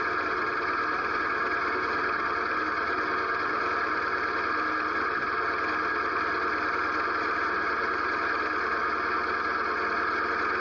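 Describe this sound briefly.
Motorcycle engine idling and ticking over at walking pace, a steady even hum with no changes in pitch.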